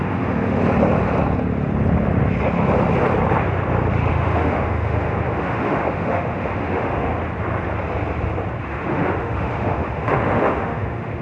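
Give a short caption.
Small lake waves lapping and splashing at the shore in irregular surges, with wind rumbling on the microphone.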